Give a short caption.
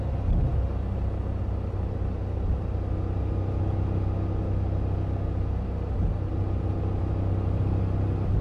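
Motorcycle engine and exhaust, an Akrapovic header with the stock muffler, running steadily under way and recorded from on board.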